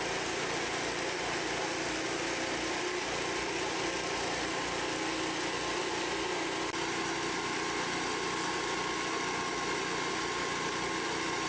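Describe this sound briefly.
Fire service engine-driven equipment running steadily.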